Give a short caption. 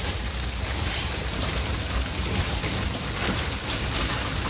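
Steady low rumble of a car driving through floodwater, heard from inside the cabin, with scattered ticks of rain hitting the windscreen.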